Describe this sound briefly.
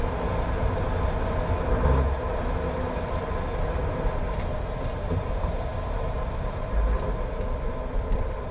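Car driving on a wet road: a steady low rumble of engine and tyres with a constant drone.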